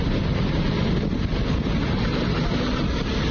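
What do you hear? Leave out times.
Steady wind rush and rumble on the microphone of a moving motorcycle in city traffic, with vehicle engine noise underneath.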